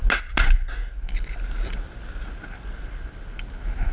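Two shotgun shots fired in quick succession, about a third of a second apart, each a sharp loud crack with a short tail.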